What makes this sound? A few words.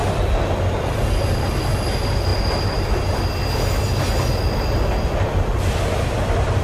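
train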